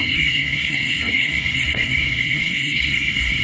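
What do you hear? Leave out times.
Steady chorus of crickets or similar field insects: a continuous shrill trill in two high pitches, over a low rumble.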